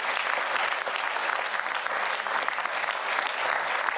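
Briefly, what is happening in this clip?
Audience applauding, a dense, steady clapping that starts suddenly as the talk ends and holds level.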